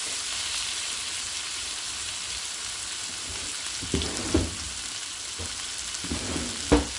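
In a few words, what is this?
frying steak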